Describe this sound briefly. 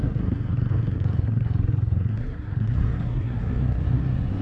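Motorcycle engine running steadily at low road speed, with a few brief dips in its note.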